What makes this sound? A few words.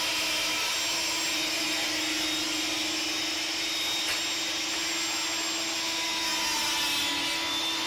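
woodworking machinery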